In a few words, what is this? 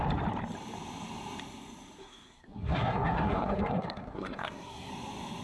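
scuba bubbles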